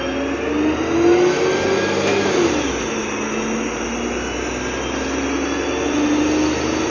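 Onboard sound of a Wright Pulsar 2 single-deck bus on a VDL SB200 chassis accelerating: its engine and driveline note rises in pitch, drops about two and a half seconds in, then rises steadily again.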